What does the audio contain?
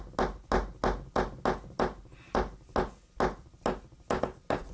Tapping Pencil on Desk - Foley
Several seconds of tapping of pencil on desk